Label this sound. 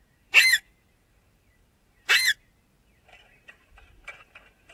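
parakeet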